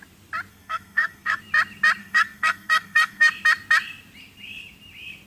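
Hand-held turkey call worked in a run of about fourteen hen yelps, coming quicker and louder toward the end and stopping just after three and a half seconds in.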